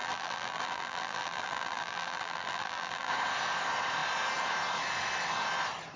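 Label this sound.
heat gun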